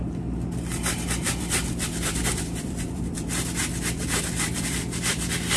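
Onion being grated on a flat handheld metal grater: rapid back-and-forth rasping strokes, several a second, coming quicker from about a second in.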